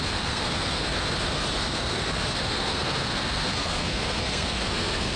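Broad, low waterfall pouring in full flow over rock ledges across a river: a steady, even rush of water.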